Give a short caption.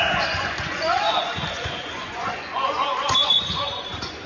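Busy gym noise in a large echoing hall: players' voices calling and shouting.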